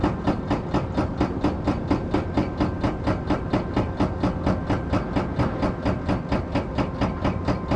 berlin, sonnenallee: aufgegebenes fimengelände - A100 - bauabschnitt 16 / federal motorway 100 - construction section 16: demolition of a logistics company
excavator with mounted jackhammer demolishes building elements, echo of the jackhammer, distant drone of a fog cannon, noise of different excavators
february 18, 2014
Deutschland, European Union, 18 February 2014